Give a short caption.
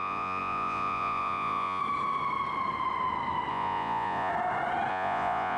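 Fire engine's siren in long wails.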